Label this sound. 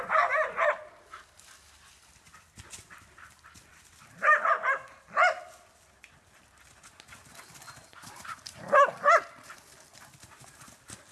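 dog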